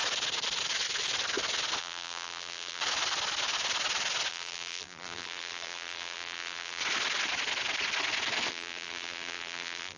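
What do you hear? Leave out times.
Sandpaper rubbing steadily over a hand-carved wooden bowl, a continuous coarse hiss broken by a few short pauses.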